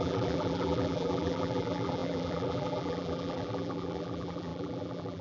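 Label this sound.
car engine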